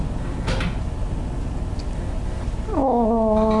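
Domestic cat giving a single meow about three seconds in, starting high and dropping quickly to a steady, held pitch for about a second.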